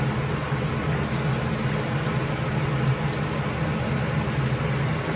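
Tomato and minced-meat sauce bubbling steadily in a wok, over a constant low hum.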